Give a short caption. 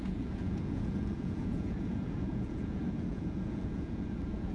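Steady cabin noise inside a Boeing 737-700 on landing: a loud low rumble from the CFM56-7B engine and airflow outside the window, with a faint steady whine above it.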